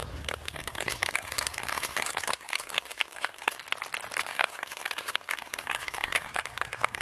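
Audience applauding: many hands clapping irregularly as the band's last chord dies away.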